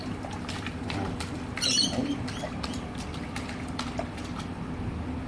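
Pool water splashing and lapping as children paddle and play, with many small scattered splashes and one louder splash about one and a half seconds in.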